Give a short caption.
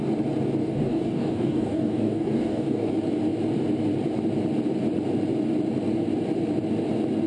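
Steady cabin drone inside a T-38 jet in flight: the noise of its twin turbojet engines and rushing air, with a faint steady hum.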